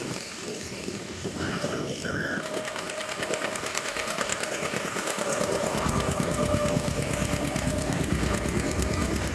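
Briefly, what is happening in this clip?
Antique farm tractor engines running.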